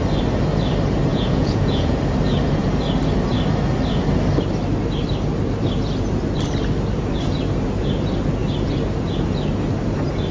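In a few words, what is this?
bird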